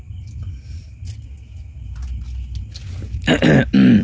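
Two short, loud bursts of a person's voice about three and a half seconds in, over a low steady hum and a faint high steady tone.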